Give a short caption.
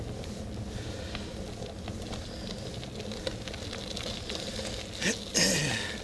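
Bicycle rolling along a paved road: faint steady tyre and wind noise.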